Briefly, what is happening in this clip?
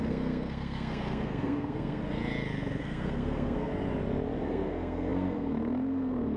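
KTM enduro dirt bike engine running under throttle as it pulls away and rides over rough grass, its pitch rising and falling with the revs.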